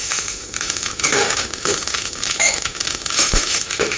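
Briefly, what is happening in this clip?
Whole spices (bay leaves, dried red chillies, cumin seeds) sizzling in hot mustard oil in an aluminium pressure cooker.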